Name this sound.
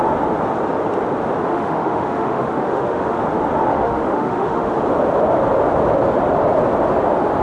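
wind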